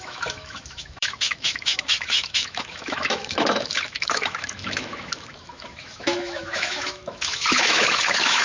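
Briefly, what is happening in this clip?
A whole fish being cleaned over a metal basin of water. There are quick scraping strokes of a knife on the fish.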